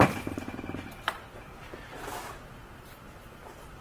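A sharp metal clack followed by a quick rattling buzz lasting under a second, then a single click and a soft brief rubbing: a hose clamp and hand tool being handled as the pressure hose is worked off the pump.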